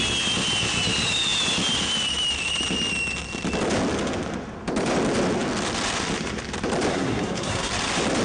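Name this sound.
firework cake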